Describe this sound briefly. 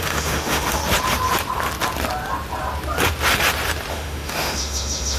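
Machete slicing through jackfruit rind and flesh: a run of soft crisp cuts and clicks.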